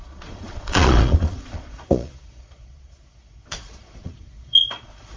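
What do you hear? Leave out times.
Travel trailer entry door and fittings knocking and clicking.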